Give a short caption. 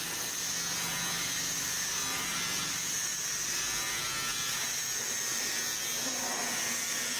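Cordless electric hair clipper buzzing steadily as it is run over a man's scalp, cutting the hair down close to the skin.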